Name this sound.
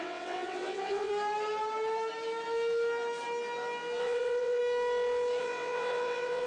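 siren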